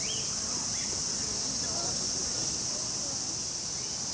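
Steady high-pitched insect chorus, with one short rising chirp near the start.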